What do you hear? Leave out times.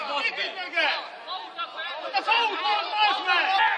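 Several voices shouting and calling over one another during an amateur football match, the voices of players and onlookers on the pitch side.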